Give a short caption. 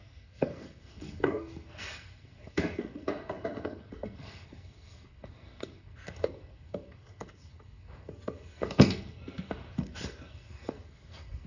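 Tire irons levering a tight tire bead over a small dirt bike wheel rim: irregular clinks, knocks and rubbing scrapes.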